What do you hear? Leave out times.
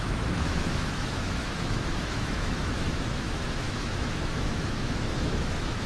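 Heavy rain falling steadily, with low rolls of thunder rumbling several times.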